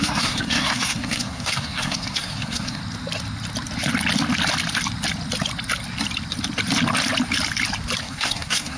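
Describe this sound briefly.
A German Shorthaired Pointer chewing at and plunging its muzzle into water in a plastic bowl instead of lapping it, making quick, irregular splashing and sloshing in uneven bouts.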